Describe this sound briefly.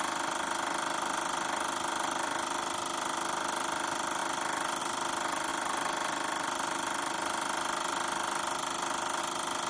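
Super 8 film projector running steadily with the film shown silent: a constant mechanical running noise with several steady tones.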